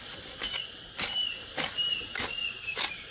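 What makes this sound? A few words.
clicks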